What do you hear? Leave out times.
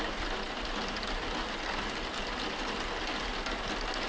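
Steady rain falling.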